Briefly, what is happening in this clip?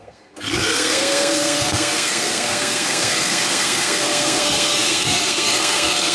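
Handheld vacuum cleaner: a few knocks and clicks as it is handled.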